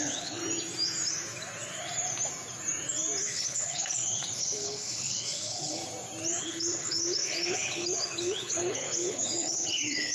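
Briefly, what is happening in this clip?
A chorus of several wild birds: many short high chirps and whistles overlapping, with a lower call repeated in quick runs, over steady forest background sound.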